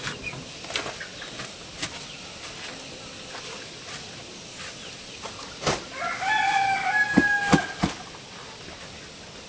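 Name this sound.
rooster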